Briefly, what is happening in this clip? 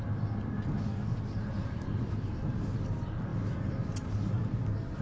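Steady low hum of a vehicle engine in street traffic, level throughout with no rise or fall.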